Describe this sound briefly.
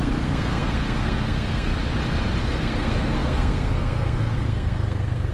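A motor vehicle's engine running steadily while driving, its pitch falling and rising a few times.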